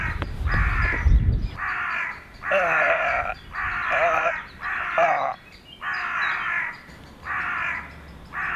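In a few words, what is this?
crow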